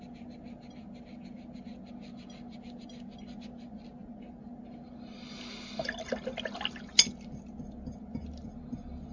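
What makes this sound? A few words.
paintbrush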